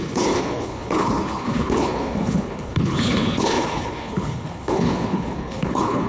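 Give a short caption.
Tennis ball being struck with a racket and bouncing on the court during a practice rally.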